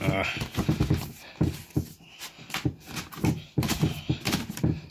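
Cardboard box scraping and rustling, with irregular sharp clicks and knocks, as a hard plastic carrying case is worked out of its tight-fitting box.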